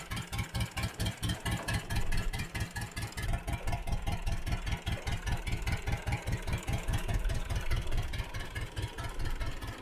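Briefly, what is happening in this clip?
Happy Farmer Model B 12-24 tractor's engine running with an even, rapid pulsing beat as the tractor is driven.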